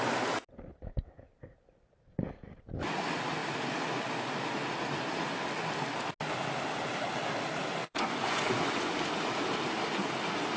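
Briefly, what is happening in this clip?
Shallow rocky river rushing over stones in small rapids: a steady hiss of running water.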